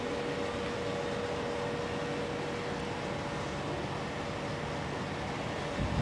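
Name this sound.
background noise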